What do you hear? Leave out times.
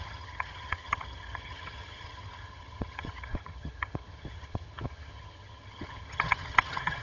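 Skis running through soft snow, picked up by a GoPro camera's microphone.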